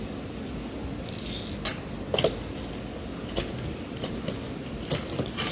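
A few short, light scrapes and clicks, the loudest about two and a half seconds in, over a faint outdoor background: a worker scraping at the packed-soil wall of an excavated pit and shifting his feet on loose dirt.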